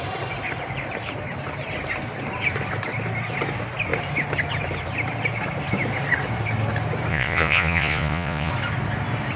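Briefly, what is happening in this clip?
A large flock of young broiler chickens peeping and chirping, many short high calls overlapping one another.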